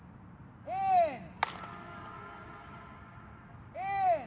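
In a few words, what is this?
baseball bat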